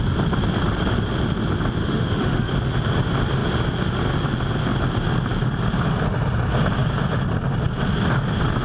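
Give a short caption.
Freefall airflow buffeting a skydiver's helmet-mounted camera microphone.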